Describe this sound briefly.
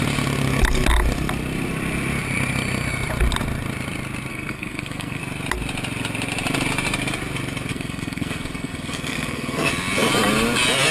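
Motorcycle engine running while riding in city traffic.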